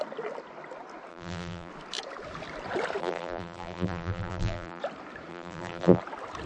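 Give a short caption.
River water running, with irregular splashing and a few sharp clicks and knocks.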